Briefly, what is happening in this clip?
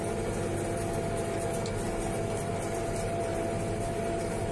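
Tractor engine and towed hay baler running steadily while baling, heard from inside the tractor cab, with a steady whine over the engine's running.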